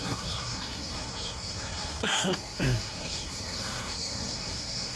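Continuous high chirring of crickets, with a person coughing about two seconds in, a double cough followed by a smaller one, the loudest sound.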